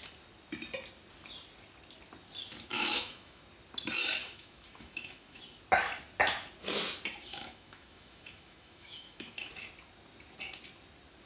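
Eating sounds: scattered short clinks and clicks of cutlery on plates, mixed with short mouth noises, with two louder ones about three and four seconds in.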